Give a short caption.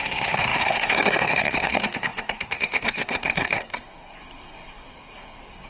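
Homemade mini wood lathe running, with a turning tool cutting into the spinning wooden blank: a loud scraping cut with a high whine.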